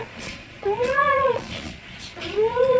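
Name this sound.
cat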